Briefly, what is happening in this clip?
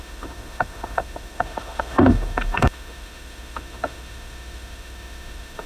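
Scattered clicks and knocks of a fishing rod and baitcasting reel being handled aboard a kayak during a cast.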